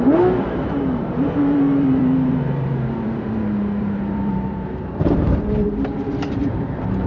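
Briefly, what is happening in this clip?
Modified Porsche 997 GT3 RS Mk2's naturally aspirated flat-six, heard from inside the cabin at full throttle on track. The engine pitch climbs hard through the gears with sudden drops at each upshift, and it falls away with quick throttle blips on the downshifts under braking.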